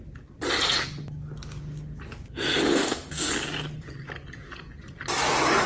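A person eating a soup dumpling from a spoon: biting and chewing, with four short, loud slurps.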